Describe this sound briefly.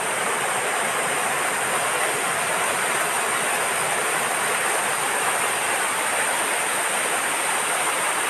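Waterfall: white water cascading over rocks, a steady rushing noise.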